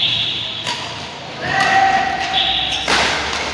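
Badminton play in an indoor hall: several sharp racket hits on the shuttlecock, the loudest about three seconds in, between high, held shoe squeaks on the court floor.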